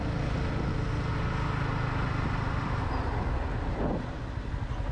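Yamaha motorcycle engine running while riding, with steady wind rush over the microphone; the sound drops a little about three and a half seconds in.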